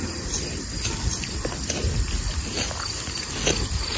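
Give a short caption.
Cattle grazing: faint, irregular tearing and crunching as grass is ripped off and chewed.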